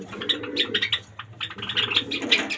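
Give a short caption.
Pigeons cooing over and over in low, repeated phrases, with a flock of Java sparrows chirping and clicking busily above them.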